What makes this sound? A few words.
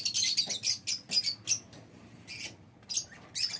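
lovebird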